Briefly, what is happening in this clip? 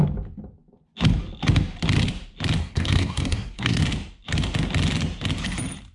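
A few scattered knocks.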